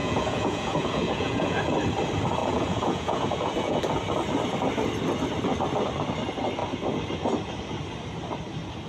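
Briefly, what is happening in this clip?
Passenger train coaches rolling past at speed, their wheels clattering over rail joints, growing fainter as the train moves away.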